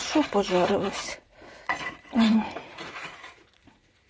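A kitchen knife sawing through a baked blood sausage and scraping and clicking against the metal baking tray it lies in. The sound dies away in the last second.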